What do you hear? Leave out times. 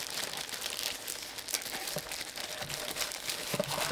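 A cardboard box being unpacked.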